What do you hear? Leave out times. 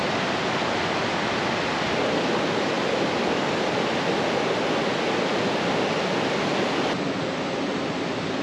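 Shallow rocky river rushing over boulders and small rapids: a steady, loud rush of water.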